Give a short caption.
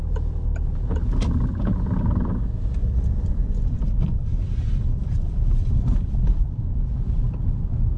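Steady low rumble of a car's engine and tyres on wet road, heard from inside the cabin, with scattered small clicks and ticks.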